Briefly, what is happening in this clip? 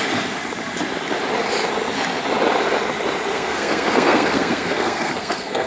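Scraping, rushing noise of riding down a packed-snow ski slope, with wind buffeting the microphone; it swells and dips in level as the run goes on.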